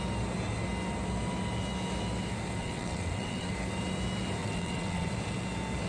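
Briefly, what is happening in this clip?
Handheld electric grinder running against the steel of a ship's main-engine exhaust valve, cleaning the valve seat. Its motor whine holds steady and wavers slightly in pitch as the tool is pressed onto the metal.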